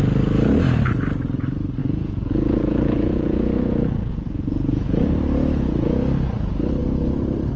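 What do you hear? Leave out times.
KTM EXC enduro motorcycle engine running under constantly changing throttle while the bike is ridden over rough ground, its pitch rising and falling with each blip of the throttle.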